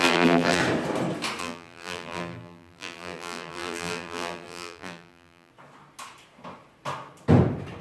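Wooden boards and battens from ceiling demolition clattering and knocking: a loud crash right at the start, another about seven and a half seconds in, and lighter knocks and clicks between.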